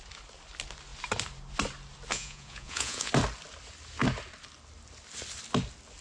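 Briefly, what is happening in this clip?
Axe chopping the dry branches off a fallen dead tree: about two dozen sharp wooden strikes at an uneven pace.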